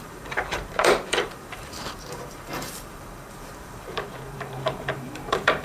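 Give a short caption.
Scattered light plastic clicks and knocks as a robot vacuum's side brushes are handled and pressed onto their spindles on its underside.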